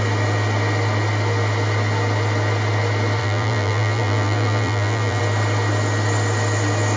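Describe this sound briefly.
Boxford metal lathe running with a steady motor hum while a carbide tool turns aluminium, the chuck spinning at a constant speed.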